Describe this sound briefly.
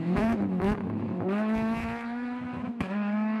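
Rally cars at full attack on a tarmac stage: engines revving hard and dropping again through gear changes and braking, over and over.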